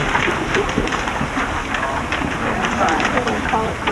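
Indistinct murmur of several people talking quietly in a room, with short rustles and clicks of paper tunebook pages being handled.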